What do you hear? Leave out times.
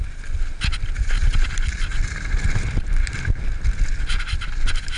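Mountain bike ridden fast over a leaf-covered dirt trail: a constant low rumble of wind and tyre noise with frequent clicks and rattles, and the rider panting hard close by.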